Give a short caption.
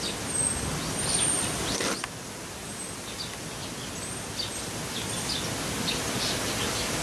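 Small birds chirping.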